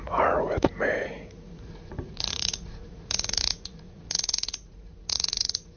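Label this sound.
ratchet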